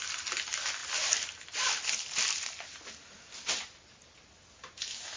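Plastic mailer packaging crinkling and rustling as it is handled, in irregular bursts, with a quieter stretch a little past the middle.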